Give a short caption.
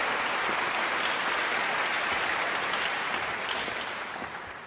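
Concert-hall audience applauding the conductor as he bows.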